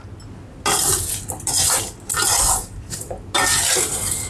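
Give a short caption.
Metal spoon scraping and clinking against dishes as chunks of raw mango salad are spooned into a glass bowl.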